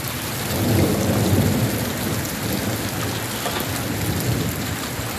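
Heavy rain pouring down onto a flooded courtyard and surrounding roofs as a steady hiss. A low rumble swells in about half a second in and fades out again over the next two seconds.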